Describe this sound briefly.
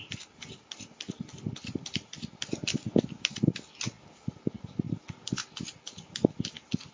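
A deck of tarot cards being shuffled by hand.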